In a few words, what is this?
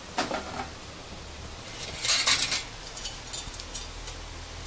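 frying oil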